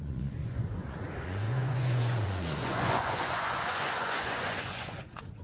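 Rally car driven hard along a loose dirt track. Its engine note rises and falls about one and a half seconds in, then a loud rush of tyre and track noise comes as it passes close, dying away shortly before the end.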